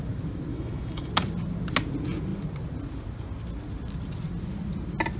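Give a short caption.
A metal hive tool prying apart wooden hive boxes.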